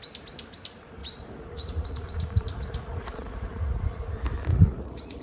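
A small songbird singing a fast series of repeated high, down-hooked notes, about three or four a second, in three bouts with short gaps. Low thumps and rumble run underneath, the loudest thump about four and a half seconds in.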